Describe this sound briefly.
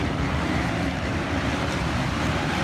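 Several motocross bikes racing, their engines running hard in a dense layered drone.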